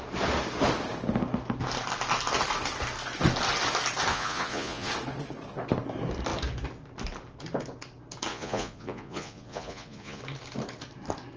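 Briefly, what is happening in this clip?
Plastic cello-pack wrappers crinkling and rustling as the packs of baseball cards are handled and worked open, with scattered crackles and clicks. The packs are stubborn to open.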